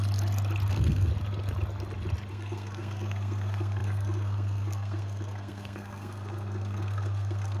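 Grape juice pouring from a stainless-steel grape press's spout into a plastic bucket, over the machine's steady low motor hum with a faint regular ticking about four times a second. A few knocks about half a second in.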